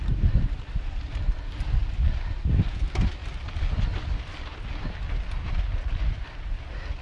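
Wind buffeting the microphone of a bike-mounted action camera as a mountain bike rides fast over dirt singletrack, with a steady rumble from the knobby tyres and frequent sharp knocks and rattles from the bike over bumps.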